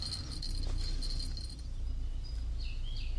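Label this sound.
bell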